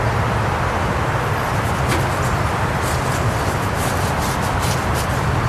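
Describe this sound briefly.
Steady low outdoor background rumble.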